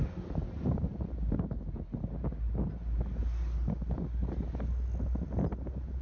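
Steady low rumble of a vehicle driving along a road, with irregular gusts of wind buffeting the microphone.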